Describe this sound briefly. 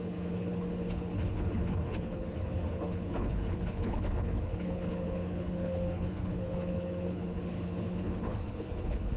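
Komatsu PC210 excavator's six-cylinder diesel running under load as the bucket digs out a tree stump, its steady hum dropping out and returning several times.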